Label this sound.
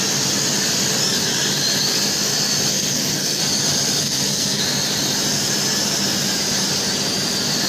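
toy drone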